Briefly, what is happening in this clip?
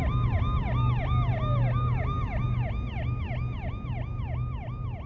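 Emergency-vehicle siren in a fast yelp.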